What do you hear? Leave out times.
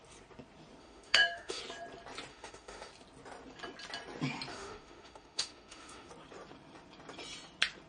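Utensils clinking and scraping against a glass bowl.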